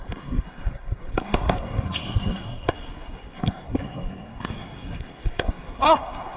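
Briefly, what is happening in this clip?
Tennis rally on an indoor court.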